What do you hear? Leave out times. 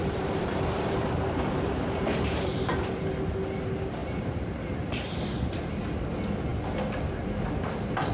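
Hardboard production line machinery running: a steady mechanical din with a faint hum, broken by frequent irregular sharp clicks and knocks.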